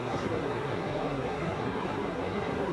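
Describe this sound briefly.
Steady cabin noise of an Embraer E190 airliner in cruise: the hiss of the airflow and the drone of its GE CF34-10E turbofans heard from a window seat, even and unchanging.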